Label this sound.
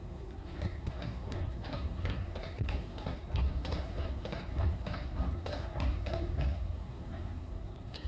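knife on cutting board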